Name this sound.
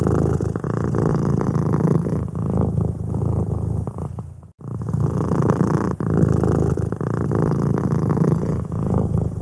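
cat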